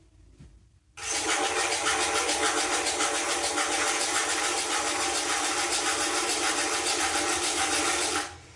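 Trimming tool scraping clay off a small pot as it spins on a pottery wheel: a steady, rhythmic scraping that starts about a second in and cuts off suddenly near the end.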